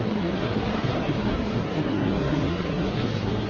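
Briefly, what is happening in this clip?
Steady rushing of wind over an open highland, with some low rumble of wind on the microphone, mixed with the distant steady rush of the Haifoss waterfall.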